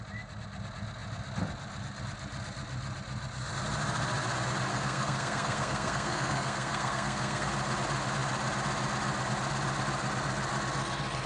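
AMC Javelin's 360 V8 idling just after starting, running a little rough and rattly, which the owner puts down to the engine having sat for about 20 years. About four seconds in it gets louder and brighter, heard close over the open engine bay.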